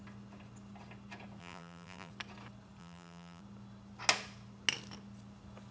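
Socket wrench working a spark plug into a small mower engine: scattered faint clicks, then two sharper clicks about four and four and a half seconds in, over a steady low hum.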